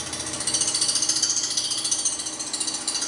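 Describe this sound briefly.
Reel grinder spin-grinding the blades of a mower reel.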